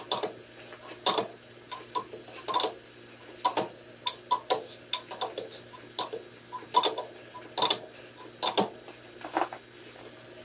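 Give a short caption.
Hand ratchet clicking in short runs as it is worked back and forth on a head stud in the engine block, trying to back the stud out.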